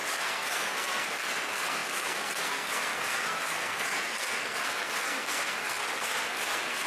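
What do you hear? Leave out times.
Large concert audience applauding, the clapping falling into a steady rhythm in unison.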